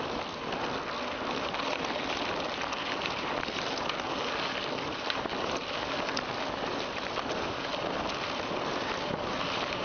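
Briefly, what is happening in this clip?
Wind buffeting the microphone over the rumble of mountain-bike tyres on a dirt trail, with constant small rattles and bumps as the bike rides over the rough ground.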